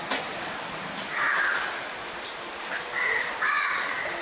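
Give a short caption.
Crows cawing.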